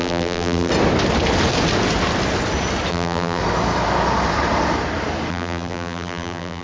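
City traffic noise, a steady street din, fading out gradually to silence, with a thin high whistle over it.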